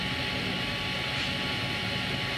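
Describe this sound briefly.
Rig-mounted spray gun spraying resin onto a fiberglass tank, a steady hissing rush with a faint steady whine.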